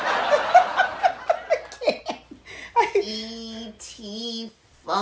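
A woman giggling in quick bursts, about four a second, then from about three seconds in two drawn-out hummed sounds with a short break between them.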